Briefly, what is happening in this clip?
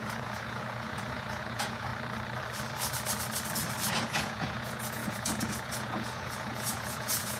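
A faint, steady low hum.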